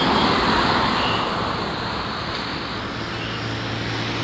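Road traffic noise: a steady rushing hiss that eases off a little about halfway through.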